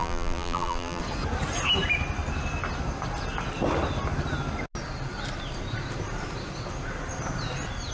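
Forest ambience with a steady hiss and scattered short chirps and whistles from several birds, the loudest a little over a second in. The sound cuts out for an instant a little past halfway.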